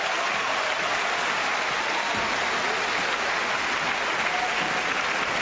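Arena crowd applauding steadily at the end of a table tennis rally.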